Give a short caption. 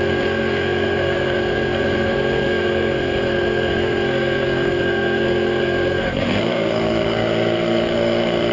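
Small motorcycle engine running under way at cruising speed.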